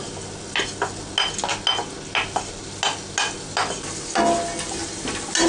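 Beef cubes and diced onion sizzling in oil in a stainless steel pot, while a wooden spoon stirs them and knocks sharply against the pot two or three times a second.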